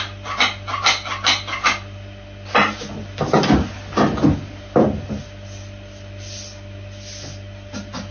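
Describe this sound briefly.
Kitchen items being handled on a wooden table: a run of light clicks and taps.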